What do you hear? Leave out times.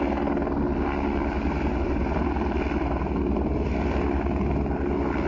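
Light helicopter flying low: steady beat of the main rotor with the engine whine, running without let-up.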